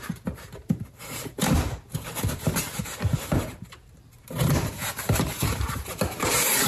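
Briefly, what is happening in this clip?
Cardboard boxes being slit open with a utility knife and handled: packing tape cut and torn, cardboard scraping, and irregular knocks as the boxes are turned and set down.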